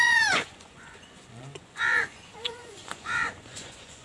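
Crow cawing: one loud caw right at the start, then two fainter caws about two and three seconds in.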